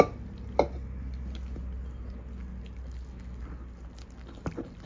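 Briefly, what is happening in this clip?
Small wire whisk stirring in a glass bowl, mixing flour and water into a batter.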